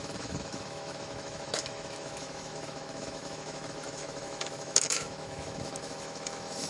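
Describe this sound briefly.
Small two-stroke motorcycle engine with a Doppler top-end kit idling steadily, with a few sharp clicks over it.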